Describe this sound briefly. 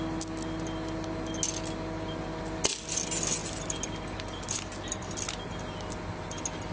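Steady mechanical hum with scattered light metallic clicks and clinks of tree-rigging hardware: chains and carabiners knocking as the rigged limbs and climbing gear shift.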